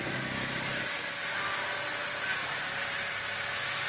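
Handheld angle grinder running at speed with a steady high whine, its disc cutting into a motorcycle's rear fender.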